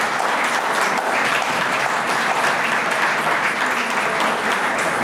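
Audience applauding steadily, dying away at the very end.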